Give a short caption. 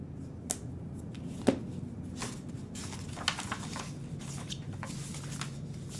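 Notebook pages being opened and leafed through: paper rustling in a run of short rustles.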